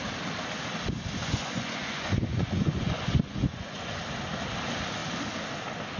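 Wind buffeting the microphone in uneven low rumbles over a steady rush of wind-whipped waves.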